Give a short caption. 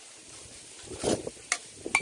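Metal slotted ladle stirring rice in a large aluminium pot, clinking and scraping against the pot's sides and rim.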